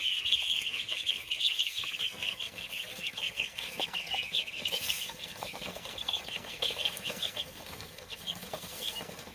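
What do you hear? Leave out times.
A crowded pen of ducklings peeping.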